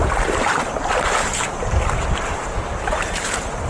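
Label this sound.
footsteps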